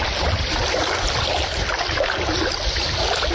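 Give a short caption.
Wet magnet-fishing rope being hauled in hand over hand through gloved hands: a continuous scratchy rustle dotted with small ticks, over a steady low rumble of wind on the microphone.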